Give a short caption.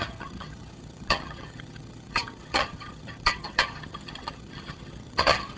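Rummaging through hard objects.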